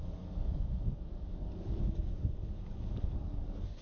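Wind buffeting an outdoor microphone: an irregular, gusty low rumble.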